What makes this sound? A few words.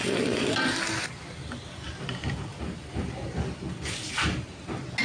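frying food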